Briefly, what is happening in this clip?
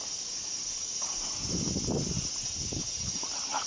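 Steady high-pitched drone of a summer insect chorus.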